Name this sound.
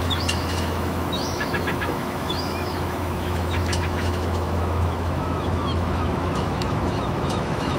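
bird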